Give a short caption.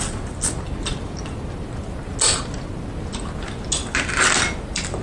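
Close-miked eating sounds: wet smacking and chewing on shrimp and snow crab, in irregular clicks and smacks.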